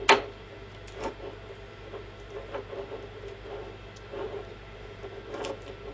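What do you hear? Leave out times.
Hands handling a small charging cable and plastic parts on a tabletop.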